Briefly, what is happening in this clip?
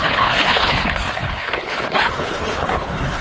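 Ice hockey play on an outdoor rink: skate blades scraping on the ice and sticks clacking.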